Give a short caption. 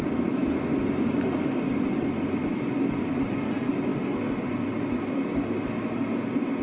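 Kei truck heard from inside the cab while driving: a steady drone of engine and road noise.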